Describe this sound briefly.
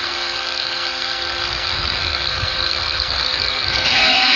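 Angle grinder cutting into the steel lid of a drum.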